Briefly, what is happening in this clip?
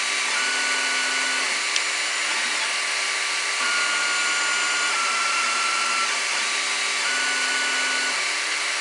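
Ord Bot 3D printer printing its first layer.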